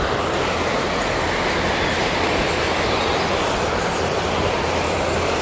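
Steady rushing outdoor background noise with no distinct events.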